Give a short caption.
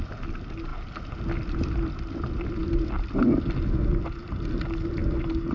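Underwater water noise from a spearfisher's dive.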